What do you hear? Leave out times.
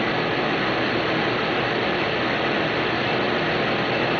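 Steady machine noise from a running Océ ColorStream 3500 continuous-feed inkjet printing line feeding a Lasermax Roll cutter-stacker.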